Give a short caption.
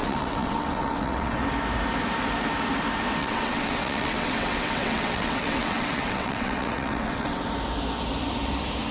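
Steady rumble of road traffic from the surrounding streets.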